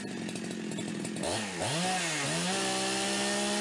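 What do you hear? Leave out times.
Big-bore two-stroke Husqvarna chainsaw idling steadily.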